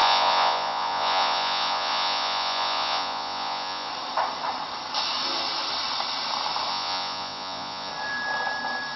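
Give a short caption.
Onboard sound system of a Broadway Limited Paragon4 Santa Fe 4000-class 2-8-2 model steam locomotive, standing idle after start-up, playing a steady steam hiss from its small speaker.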